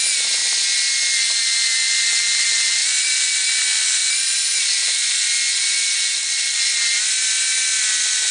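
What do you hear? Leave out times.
Homemade scroll saw running, its blade cutting through a wooden board: a steady, high-pitched mechanical rattle whose pitch shifts slightly now and then as the cut goes on.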